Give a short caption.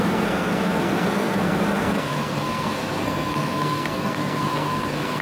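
Steady mechanical hum of wood impregnation and hot-oil plant machinery, noise with a few steady tones underneath.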